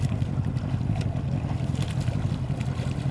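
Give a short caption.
Boat engine running steadily at low speed, a constant low hum.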